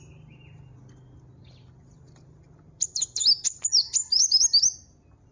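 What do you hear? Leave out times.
Cinereous tit (gelatik batu) singing.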